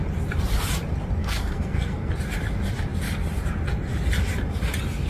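Thin plastic and paper rustling and crinkling as a disposable plastic glove and a paper napkin are handled, in irregular soft strokes.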